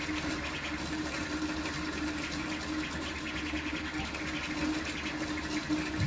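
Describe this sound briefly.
Large toolchanger 3D printer printing fast: stepper motors whirring through quick, short moves of the print head, with a fluctuating hum, over a steady rush of air from cooling fans.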